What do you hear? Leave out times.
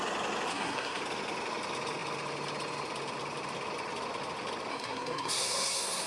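Transit buses running at a stop, their engines humming steadily.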